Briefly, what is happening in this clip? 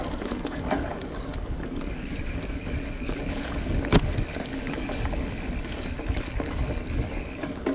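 Mountain bike being ridden along a dirt cross-country trail: tyres on the ground, rattling and clicking from the bike, and a steady low rumble of wind on the microphone. Sharp knocks come over bumps.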